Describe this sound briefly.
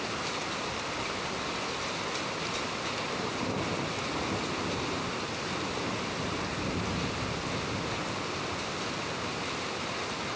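Heavy rain pouring down steadily as an even hiss.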